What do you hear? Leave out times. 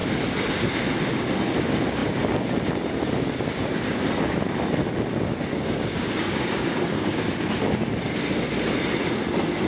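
A double-headed freight train passes close by: an EU07 and a Traxx electric locomotive hauling flat wagons loaded with rails.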